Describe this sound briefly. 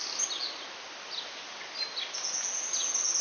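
Several songbirds singing and calling in the trees: bursts of fast trills, short chirps and high whistled notes coming and going throughout.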